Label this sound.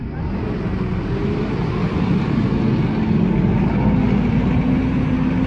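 truck engine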